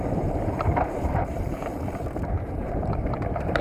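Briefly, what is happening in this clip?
Mountain bike rolling fast along a dirt trail, heard from a handlebar-mounted camera: wind buffeting the microphone and tyres running over the ground, with scattered clicks and rattles from the bike over bumps.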